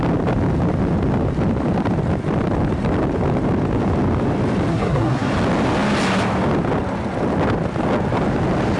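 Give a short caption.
Heavy wind buffeting the microphone with road noise, riding along a road on a moving vehicle.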